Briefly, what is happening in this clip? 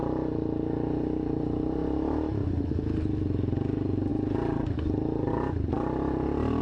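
A rebuilt ATV's engine running hard on a rough dirt trail. The engine note rises and falls with the throttle, and the quad's frame rattles and knocks over the bumps.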